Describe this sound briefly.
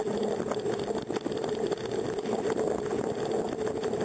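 Steady rushing of wind and road noise picked up by a handlebar-mounted camera on a moving bicycle, with small jolts from bumps in the asphalt.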